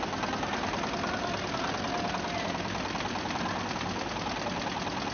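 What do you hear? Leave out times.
Computerised multi-head embroidery machines stitching: a steady, rapid mechanical clatter of the needles with no letup.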